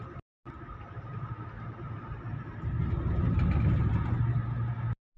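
Road and engine noise inside a moving car's cabin: a steady low drone with tyre hiss that grows louder about two and a half seconds in. The sound cuts out completely for a moment twice.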